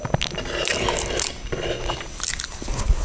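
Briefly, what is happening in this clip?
Close-miked chewing and biting of crunchy, crumbly food, with a series of crisp crunches spread through the stretch.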